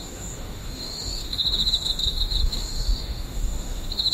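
Night insects calling faintly: high pulsing trills lasting about a second each, repeating every couple of seconds over a thin steady high tone.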